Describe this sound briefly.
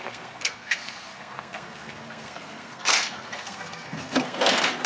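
Metal parts of a scrapped refrigerator being handled and worked loose by hand: a few separate clicks and knocks.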